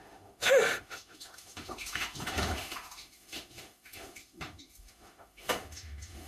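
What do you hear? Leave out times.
Tap water running and splashing into a kitchen sink.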